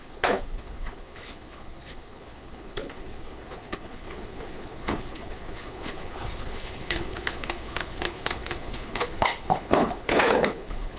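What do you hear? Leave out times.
Knocks, clicks and scrapes of PVC vent pipe and elbow fittings being worked apart and handled by hand, in sharp separate strokes.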